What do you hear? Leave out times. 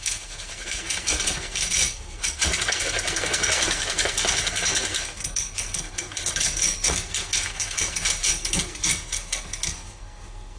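Small wire whisk whisked fast in a glass of milk to froth it, its wires rattling and clicking quickly against the glass.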